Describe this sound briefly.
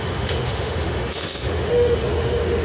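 Scattered small clicks and scrapes of hands working a rubber fuel line and its clamp loose under a lawnmower engine.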